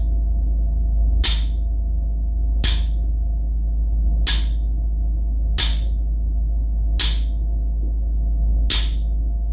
Sound effects > Objects / House appliances
FOODKware-Samsung Galaxy Smartphone Metal Tongs, Clack Nicholas Judy TDC
Metal tongs clacking.
clack, foley, metal, Phone-recording, tongs